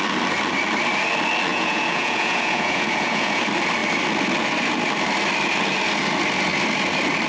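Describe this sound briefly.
Knocks and clatter of handling.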